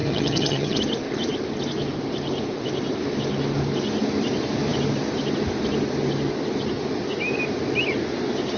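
American robin nestlings begging with faint, rapid high-pitched cheeps that fade out within the first couple of seconds, then two short chirps about two seconds before the end, over a steady low background hum.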